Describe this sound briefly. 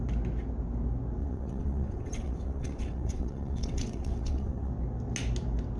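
Light clicks and taps of a small QD sling-mount part being handled and fitted by hand.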